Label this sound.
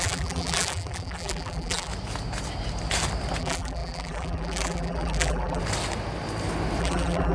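footsteps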